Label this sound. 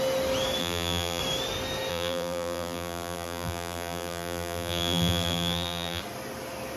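drill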